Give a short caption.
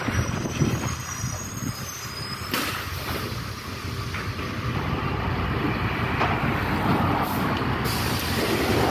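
City bus driving on a wet road, heard from inside the cabin: engine and tyre noise with rattling from the body.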